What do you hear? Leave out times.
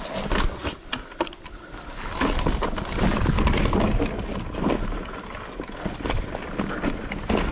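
Mountain bike rolling over rough, rocky trail ground.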